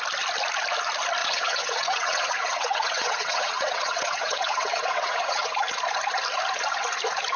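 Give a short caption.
Shallow mountain stream trickling and babbling over rocks, a steady rush of water with small splashes.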